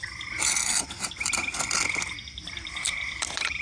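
Frogs calling in a night chorus of short, pulsed high trills that repeat every second or so. A few sharp clicks and a brief rustle come from handling the glass jar, the loudest click about three and a half seconds in.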